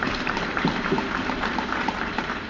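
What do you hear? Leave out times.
Large audience laughing and clapping at a joke.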